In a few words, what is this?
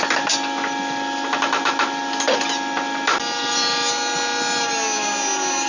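wood pieces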